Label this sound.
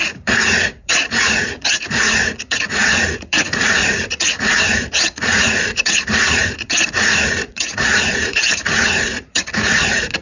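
file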